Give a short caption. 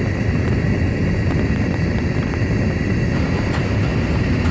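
Steady low roar of gas burner flames heating a copper wire on a running wire-making line, with a faint steady whine and a few light ticks.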